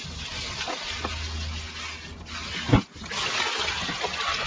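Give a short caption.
Water pouring and splashing out of a black plastic tub as it is tipped over and emptied onto the ground, with a few sharp knocks from the tub being handled.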